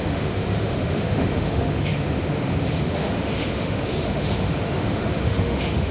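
Outdoor ambience: a steady low rumble with many short, high, falling chirps of small birds scattered throughout.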